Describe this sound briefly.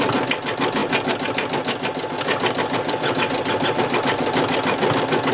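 Brother NV2600 embroidery machine stitching a design at speed: a fast, even needle clatter that does not let up, over a faint steady whine.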